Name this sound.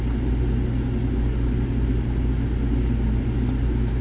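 hum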